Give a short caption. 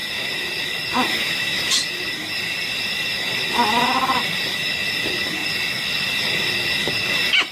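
A steady night chorus of insects chirping.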